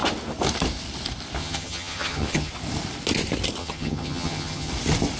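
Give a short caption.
Pickaxe and shovel breaking up an earthen roof: irregular knocks and scrapes of the tools biting into packed dirt and rubble, with loose debris clattering down.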